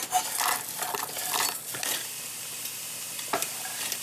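Chopped onion scraped off a wooden cutting board into an enameled cast-iron Dutch oven holding butter, with a few scrapes and soft clatters over the first two seconds. A single sharp knock follows about three and a half seconds in.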